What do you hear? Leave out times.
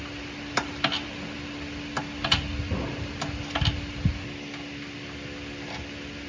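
Wrench clinking against a rusted nut and the rusty metal base of an old rolling planer as the nut is worked loose: scattered, irregular sharp metal clicks.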